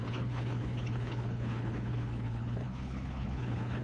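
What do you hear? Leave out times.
Kubota KX121-3 mini excavator's diesel engine running steadily under load as its dozer blade pushes and scrapes wet dirt and gravel.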